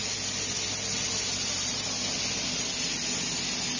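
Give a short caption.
Paddy winnowing machine running: its fan gives a steady rushing hiss as paddy pours through the hopper and chaff is blown out, with a low steady hum beneath.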